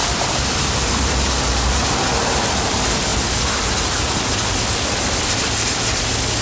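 3000-grit wet sandpaper on a hand sanding block, rubbed in small jitterbug strokes with light pressure over automotive paint to finish a test spot: a faint, steady rubbing hiss.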